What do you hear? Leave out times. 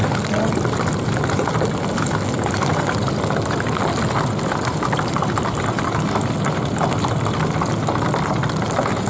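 Hot cooking oil sizzling and crackling steadily in a wok.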